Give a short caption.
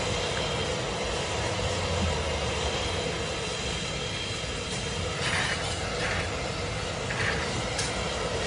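Steady rumbling noise with a constant hum running under it.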